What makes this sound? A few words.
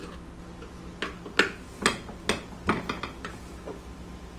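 screwdriver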